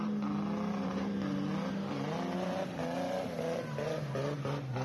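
Safari rally car engine running hard, its pitch holding steady and then falling away over the last few seconds.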